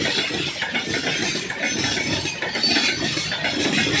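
Loaded freight wagons, open box wagons and flat wagons carrying steel coils, rolling past on steel wheels: a steady rumble of wheels on rail with irregular clatter.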